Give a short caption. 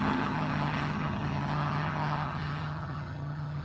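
Propeller airplane's piston engine running at a steady pitch, slowly fading out.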